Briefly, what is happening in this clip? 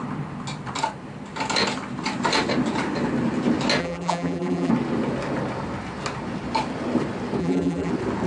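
HO-scale model trains rolling along PIKO track, a steady rumble.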